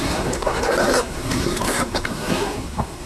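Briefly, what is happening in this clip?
Close-miked eating sounds: soft beef bone marrow being chewed and sucked, with irregular small clicks and wet squelches.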